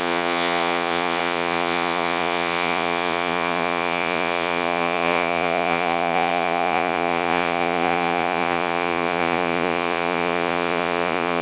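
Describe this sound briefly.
Metrowagonmash 81-760/761 'Oka' metro train running out of the station into the tunnel, a loud steady rush of wheels and running gear.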